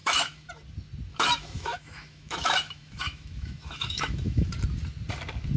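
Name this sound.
exhaust silencer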